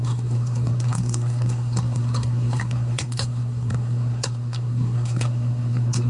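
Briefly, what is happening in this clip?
Crunching and chewing of rosemary crackers: irregular sharp crackles scattered through, over a steady low hum.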